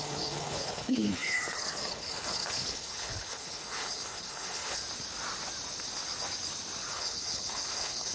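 Crickets and other insects chirping steadily in a high, pulsing chorus. A strummed acoustic guitar chord dies away at the start, and a short loud sound cuts in about half a second in.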